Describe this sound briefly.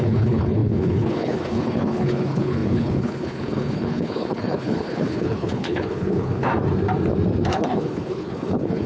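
A car engine running.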